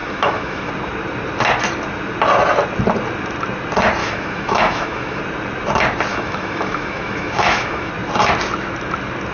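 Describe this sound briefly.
Kitchen knife chopping a peeled onion on a wooden cutting board.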